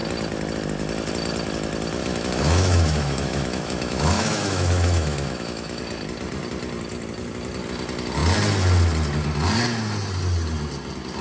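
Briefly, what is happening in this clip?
Bolens string-trimmer engine running on its own, off the tool, at a steady high speed.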